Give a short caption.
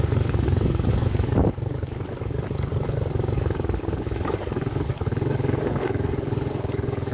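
Motorcycle engine running steadily while riding over a rough dirt and gravel road.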